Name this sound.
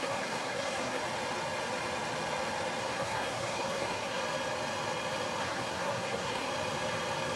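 blow torch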